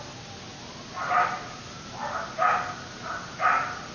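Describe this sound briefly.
A dog barking over and over, faint.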